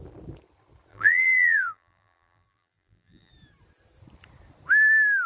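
A person whistling two loud single notes about three and a half seconds apart, each rising and then falling in pitch: a call to bush stone-curlews. A faint thin bird call comes between the two whistles.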